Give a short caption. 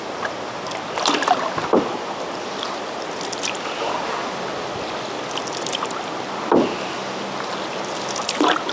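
Canoe paddling: paddles dipping and pulling through calm river water.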